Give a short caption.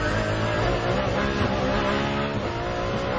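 Ferrari 599XX's V12 engine heard from on board at racing speed, its pitch climbing and falling through the gears.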